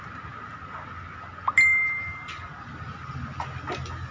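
A single bright ding about two seconds in: a clear high tone that starts suddenly and holds for just under a second. Around it are a few faint clicks of hands working the ring light's phone clamp.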